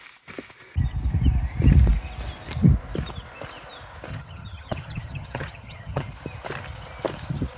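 Footsteps on stone paving and stone steps: a walking rhythm of short taps and scuffs. From about half a second in, wind buffets the microphone in a low rumble, loudest around one and a half and two and a half seconds in.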